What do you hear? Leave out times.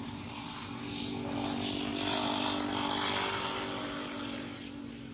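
Motor vehicle passing by on a road.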